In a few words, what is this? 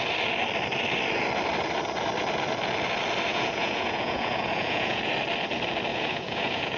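blowtorch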